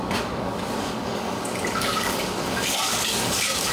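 Crumbly streusel topping sprinkled by hand onto the pies, loose crumbs falling onto the metal muffin tin. It is faint at first and grows louder for a moment about three seconds in.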